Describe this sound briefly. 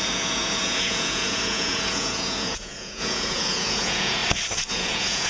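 High-speed rotary tool spindle of a CNC mill whining as it cuts copper-clad FR4 circuit board.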